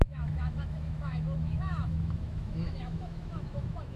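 Voices talking in the background over a steady low hum. The sound cuts out completely for a moment right at the start.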